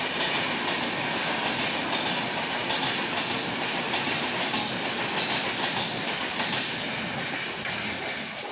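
Rajdhani Express LHB coaches running through the station at speed: a loud, steady rush of wheels and bogies with clatter over the rail joints, easing slightly near the end.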